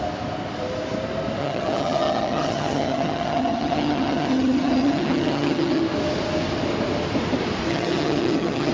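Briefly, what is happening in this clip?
Keikyu electric train pulling out of the platform. Its motors whine in a few tones that rise slowly in pitch as it picks up speed, and the sound grows louder as the cars pass.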